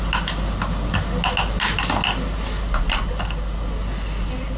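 Scattered light plastic clicks and taps as the retaining clips are pressed back into a Yongnuo YN-560 speedlite's plastic housing, with a quick cluster of them about one to two seconds in.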